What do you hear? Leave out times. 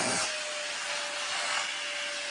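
Vacuum cleaner running with a loud, steady rushing hum.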